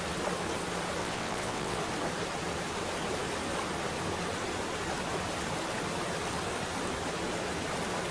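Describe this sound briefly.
Steady rush of water from a waterfall and the river rapids below it: an even hiss with no breaks or changes.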